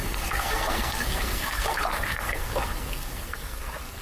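Water of a small stream trickling and babbling, with many small splashes, fading gradually over the last couple of seconds.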